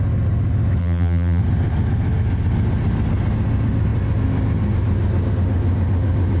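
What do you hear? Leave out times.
Diesel locomotive engine running with a steady low drone as a freight train creeps past, with the rumble of the slow-rolling cars.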